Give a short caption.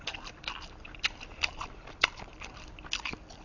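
A person chewing a mouthful of food close to the microphone.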